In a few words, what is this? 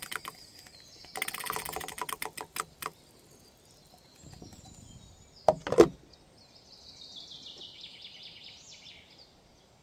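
coffee grinder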